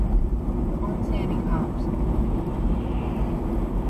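Steady road and engine noise of a moving car, heard inside the cabin through a dash cam's microphone.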